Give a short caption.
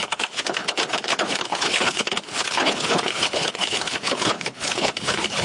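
Hailstones pelting a vehicle's roof and windshield, heard from inside the cab: a dense, unbroken clatter of impacts.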